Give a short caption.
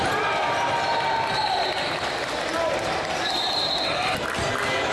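Live basketball game in a gym: many voices chattering and calling out, a basketball bouncing on the hardwood floor, and several short high squeaks of sneakers on the court.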